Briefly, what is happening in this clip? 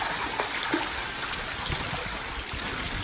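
Pool water splashing and sloshing around a child swimming strokes across a pool.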